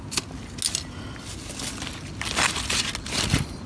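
Large green leaves and newspaper rustling and crinkling as a hand arranges them in a wicker basket, with a sharp click just under a second in and busier rustling in the second half.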